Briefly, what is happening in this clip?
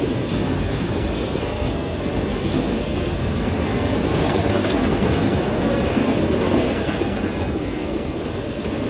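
A CSX freight train of autorack cars rolling past, with a steady rumble and clatter of wheels over the rails and some faint wheel squeal.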